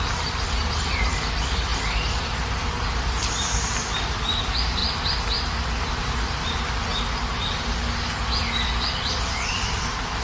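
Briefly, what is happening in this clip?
Night insects calling in short, repeated pulsed trills over a steady background hiss, with a few falling chirps among them.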